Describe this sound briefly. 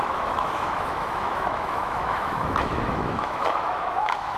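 Hockey skate blades gliding and scraping on rink ice with a steady hiss, over a low rumble of air on a helmet-mounted microphone.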